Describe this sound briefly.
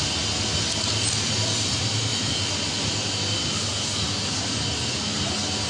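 Open refrigerated display cases running: a steady, even hiss with a low hum underneath.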